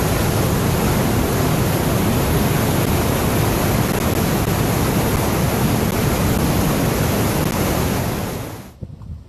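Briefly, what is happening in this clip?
River whitewater rushing and churning through a narrow rock channel: a loud, steady roar.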